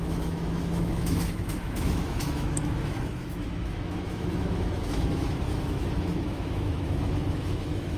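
Mercedes-Benz Citaro C2 Hybrid city bus standing at a stop with its engine idling: a steady low hum with an even droning tone.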